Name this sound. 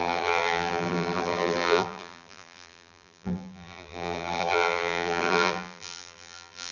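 hand plane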